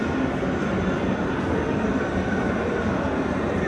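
Steady background din of a large exhibition hall: a continuous rumbling wash of crowd noise and ventilation, with no single event standing out.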